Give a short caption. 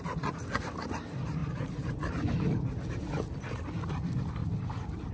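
Dogs panting hard and scuffling as they wrestle in play, with many short scuffs of paws on dirt and grass.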